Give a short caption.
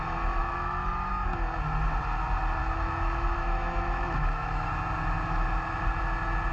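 BMW S1000R's inline-four engine running on the move.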